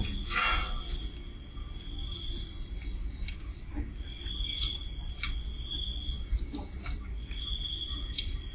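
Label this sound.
cricket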